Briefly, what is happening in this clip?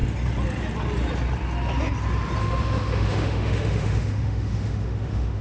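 Busy city street.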